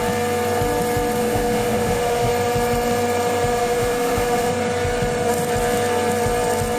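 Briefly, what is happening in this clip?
Arc welding on the steel cross member of a trailer hitch: a continuous crackle from the arc over a steady engine drone.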